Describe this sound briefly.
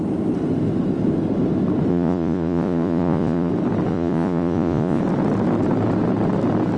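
Cabin noise of a Boeing 737-700 rolling on the runway.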